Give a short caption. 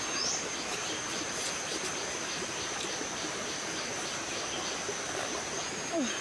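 Forest background with a steady, high-pitched insect buzz, broken by a few short slurping and mouth sounds from eating broth off a wooden spoon.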